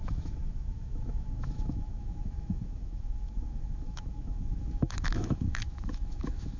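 Steady low rumble with a faint steady whine above it. Several sharp clicks and knocks come about four and a half to five and a half seconds in.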